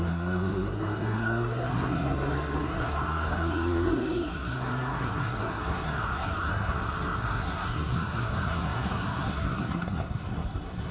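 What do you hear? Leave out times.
Yamaha R15 V3's 155 cc liquid-cooled four-stroke single-cylinder engine revving hard in the low gears.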